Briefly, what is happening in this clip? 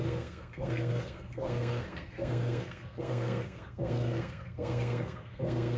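Whirlpool WTW4816 top-load washer agitating a load in water during its wash cycle.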